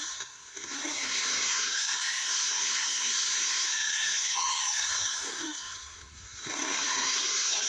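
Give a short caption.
A Ryobi 40-volt cordless electric chainsaw cutting through fallen branches in three runs.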